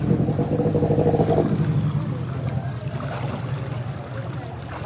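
A boat's motor running steadily as the boat moves through floodwater, swelling louder for a second or so near the start.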